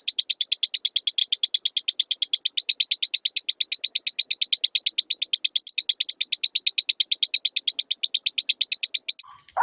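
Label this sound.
animal call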